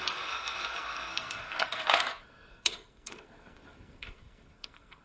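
Metal lathe running with a steady whine, shut off a little over one and a half seconds in. A few sharp metallic clicks follow as a chuck key goes into the three-jaw chuck.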